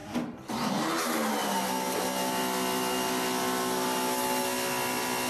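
A motor running: a loud, steady whirring hum that starts about half a second in and settles quickly to one steady pitch.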